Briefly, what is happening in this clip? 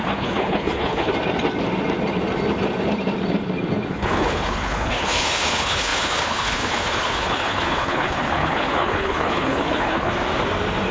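Blackpool heritage trams running on street track: a steady running hum with wheels clicking over the rails.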